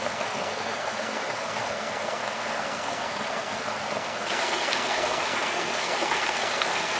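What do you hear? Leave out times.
A rocky mountain stream running steadily over stones.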